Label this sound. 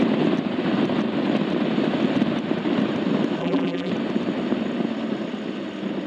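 motorcycle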